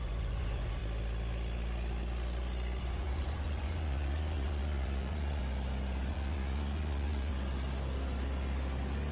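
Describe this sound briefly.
Sonalika DI-750 III tractor's diesel engine running steadily under load as it pulls two harrows through the soil, a low, even engine note with no change in pace.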